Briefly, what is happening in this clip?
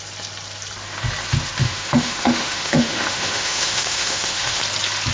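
Onions frying in butter and oil until golden brown, sizzling steadily.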